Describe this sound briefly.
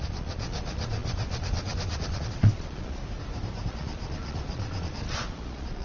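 Arteza coloured pencil rubbing faintly on paper, laying down a layer of colour across a background. A few short clicks are scattered through it.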